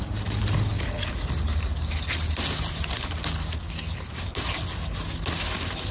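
Bay leaves being snapped off a bay laurel branch by hand: four sharp snaps about a second apart.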